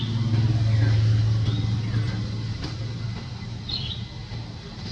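Low engine hum of a passing motor vehicle, swelling to its loudest a second or two in and then slowly fading. A few short high chirps sound over it.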